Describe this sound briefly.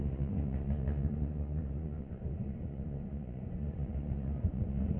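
Indian Railways intercity express running past an electric locomotive and passenger coaches.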